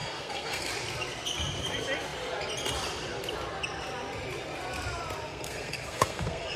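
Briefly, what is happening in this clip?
Badminton rally sounds in a large indoor hall: sharp smacks of rackets striking the shuttlecock, short high shoe squeaks on the court floor, and a background of players' voices.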